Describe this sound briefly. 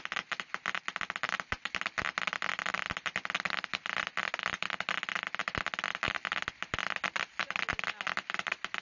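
A 1000-count roll of firecrackers going off.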